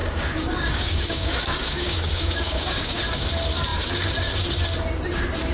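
A fast, rhythmic rubbing sound, about ten strokes a second, lasting about four seconds from just over half a second in, over a steady low hum, with a single sharp click near the end.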